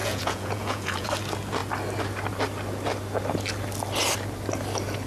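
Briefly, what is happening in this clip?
Close-up mouth sounds of someone eating by hand: chewing and biting with crunches and wet clicks as rice, fried egg, petai-bean sambal and raw lettuce are eaten, with a steady low hum underneath.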